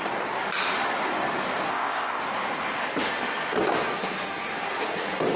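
A screwdriver backing out the Torx screws of a minivan tail light, and the plastic tail-light housing being worked loose: a few scattered clicks and knocks over a steady hiss. The loudest is a short scraping clunk a little past the middle.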